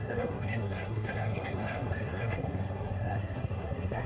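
A crowd of men talking and shouting over one another in a heated argument, over a steady low rumble.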